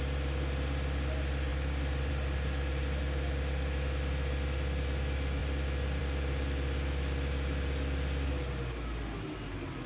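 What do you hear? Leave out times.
Crane's heavy diesel engine running at steady high revs.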